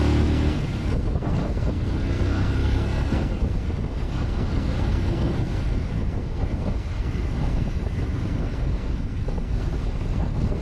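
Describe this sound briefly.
Motorcycle riding along at road speed: the engine running steadily under a low, wind-buffeted rush over the microphone.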